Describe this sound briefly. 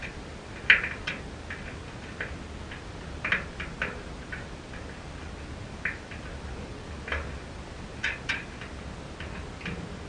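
Scattered light clicks and ticks at irregular intervals, with no engine running.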